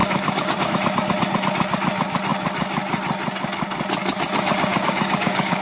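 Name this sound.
diesel engine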